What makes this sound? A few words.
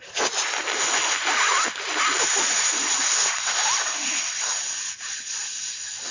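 breathing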